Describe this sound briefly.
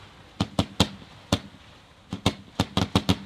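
Celtic Fireworks 'Wap' firework cake firing in quick volleys. Each volley is a rapid run of sharp bangs.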